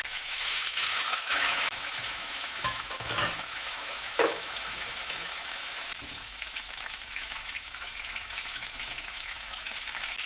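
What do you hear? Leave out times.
Pork steaks rolled around spinach frying in hot oil in a nonstick pan: a loud, steady sizzle with scattered crackles and pops.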